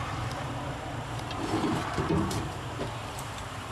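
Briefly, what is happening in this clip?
A few knocks and clatters.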